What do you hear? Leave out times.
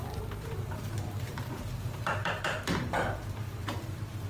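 Fried rice sizzling in a nonstick frying pan as a wooden spatula stirs and turns it.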